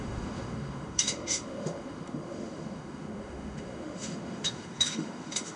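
Steel throwing knives clinking against each other as they are gathered and handled: a few sharp metallic clinks about half a second in, then a quicker cluster of them near the end.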